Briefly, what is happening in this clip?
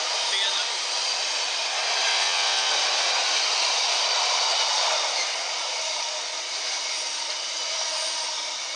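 Container freight train's wagons passing close at speed: a loud, steady rush and rattle of wheels on rail that swells and eases in slow waves.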